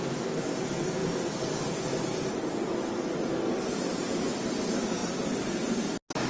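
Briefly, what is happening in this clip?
Gas torch flame running with a steady, loud hiss as it heats metal parts.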